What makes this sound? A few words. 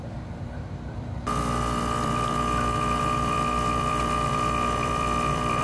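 espresso machine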